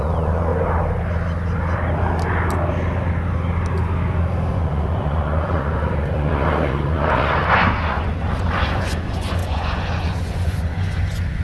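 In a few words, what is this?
airplane engine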